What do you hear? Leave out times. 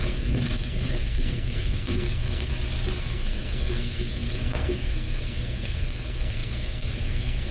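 Diced onion frying faintly in oil in a nonstick wok, a low sizzle with soft scrapes and taps from a silicone spatula stirring it around the pan.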